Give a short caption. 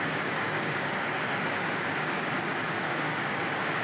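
Steady rushing noise inside an Airbus A321 cockpit in descent: airflow around the nose and air-conditioning hiss, unchanging, with no distinct clicks or crackles.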